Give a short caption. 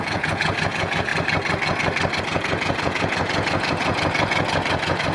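Isuzu 2AB1 25 hp marine diesel engine running steadily on a test stand, with an even, rapid pulsing beat that does not change in pace.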